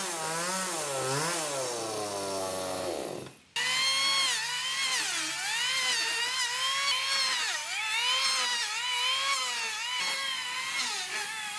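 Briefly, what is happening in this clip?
An angle grinder sanding a wooden slab, running steadily.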